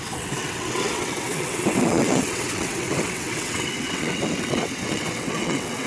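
Diesel locomotives at the head of a grain train passing close by: a steady engine drone with wheel noise on the rails, loudest about two seconds in.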